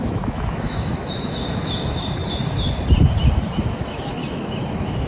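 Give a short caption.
Wind buffeting the microphone.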